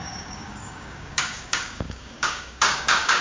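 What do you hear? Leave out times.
Steady city traffic noise.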